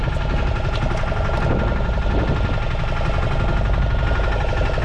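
A fishing boat's engine running steadily, with a few light clicks over it.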